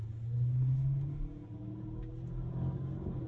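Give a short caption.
Lamborghini Urus's twin-turbo V8, heard from inside the cabin while driving.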